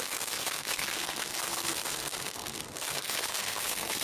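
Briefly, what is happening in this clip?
Plastic packaging being handled: a grey poly mailer envelope torn open and the clear plastic bag inside crinkled and crackled by hand, in uneven bursts.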